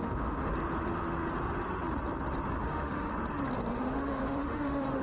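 Race buggy engine running hard, heard onboard. Its note wavers, dips about three seconds in and climbs again, over a steady rushing noise.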